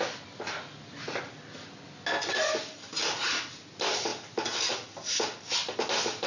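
Wooden spatula scraping and stirring roasted gram flour and powdered sugar in a nonstick frying pan: a run of repeated strokes, about two a second, softer at first and louder from about two seconds in.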